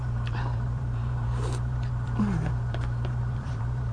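Steady low electrical hum, with soft eating noises, chewing and small clicks of a wooden fork, and one short falling vocal murmur about two and a half seconds in.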